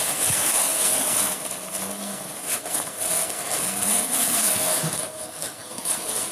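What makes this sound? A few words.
goat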